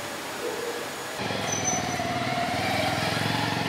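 A motor vehicle engine running with a low, even pulsing. It comes in suddenly about one and a half seconds in.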